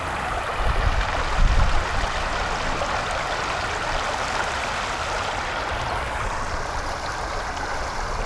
old part of river drava, melje - crossing the stream
Malečnik, Slovenia